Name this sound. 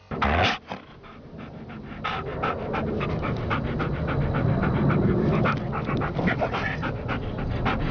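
dog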